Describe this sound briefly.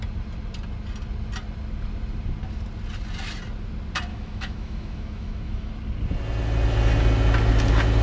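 Heavy diesel engines of a CAT asphalt paver and a dump truck running steadily.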